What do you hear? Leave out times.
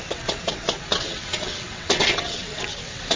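Metal ladle clanking and scraping against a steel wok in quick irregular strokes while vegetables and sauces sizzle steadily over high heat.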